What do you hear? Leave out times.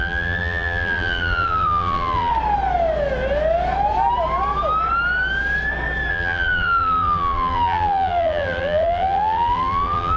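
Emergency-vehicle siren sounding a slow wail.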